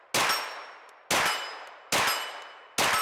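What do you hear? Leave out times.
CZ Scorpion 3 Plus 9mm pistol-caliber carbine fired semi-automatically.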